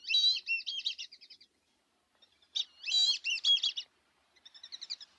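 A songbird singing in warbling phrases of rapid, looping high notes: two loud phrases about three seconds apart, then a shorter, fainter one near the end.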